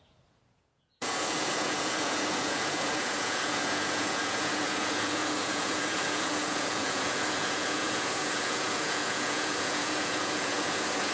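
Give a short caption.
Drill press fitted with a router bit, routing out the inside of an MDF blank, with a dust-collection vacuum hose drawing off the dust at the cut.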